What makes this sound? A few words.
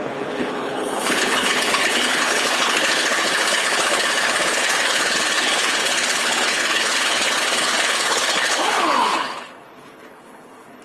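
air tool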